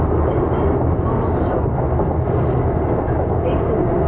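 Running noise heard inside a Kintetsu 8810 series electric train car: a steady, loud rumble of wheels on rail and the running gear as the train travels along.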